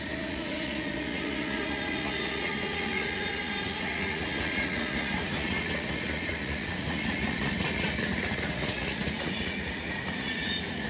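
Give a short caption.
A WAP5 electric locomotive's horn sounds two long blasts as it approaches.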